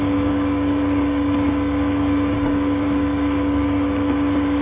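A steady electrical hum, several constant tones with the lowest loudest, over an even hiss.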